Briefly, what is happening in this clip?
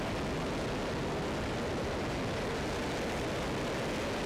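RS-25 liquid-hydrogen/liquid-oxygen rocket engine firing during a ground test: a loud, steady roar.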